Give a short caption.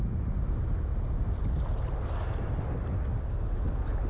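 Rough surf washing around a person wading, with wind rumbling on the camera microphone. The noise is steady and dense, heaviest in the low rumble.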